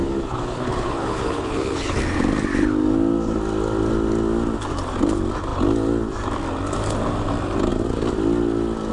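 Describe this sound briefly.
Dirt bike engine revving up and down as the throttle is worked over and over, with a few sharp knocks along the way.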